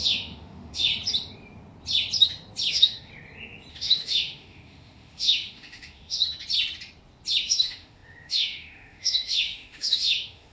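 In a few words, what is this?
bird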